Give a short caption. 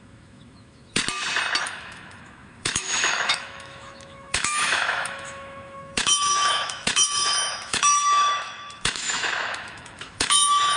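Ruger PC Carbine, a 9mm semi-automatic carbine, firing about a dozen shots that echo.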